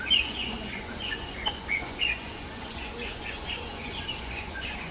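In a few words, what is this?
bird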